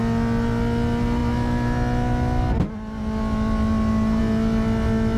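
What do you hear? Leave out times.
Renault Clio Williams rally car's 2.0-litre 16-valve four-cylinder engine heard from inside the cockpit, running hard at high revs.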